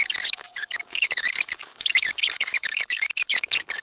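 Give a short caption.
Clear plastic bag crinkling and crackling as a diamond painting canvas is handled and pulled out of it: a dense, nearly continuous run of crackles.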